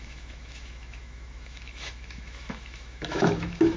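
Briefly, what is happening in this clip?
Tabletop handling sounds: a click.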